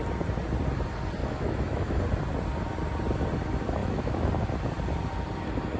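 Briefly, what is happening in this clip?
Steady low mechanical rumble of a workboat's engine running.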